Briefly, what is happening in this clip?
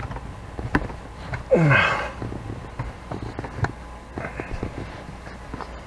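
Scattered light clicks and taps of a screwdriver and fingers fumbling at a screw on a couch's metal frame.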